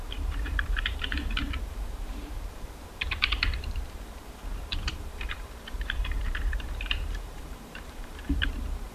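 Computer keyboard typing: runs of quick keystrokes with short pauses between them, as an email address is typed in.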